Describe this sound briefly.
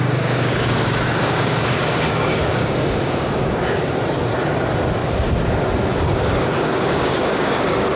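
Jet airliner noise: a loud, steady rushing roar.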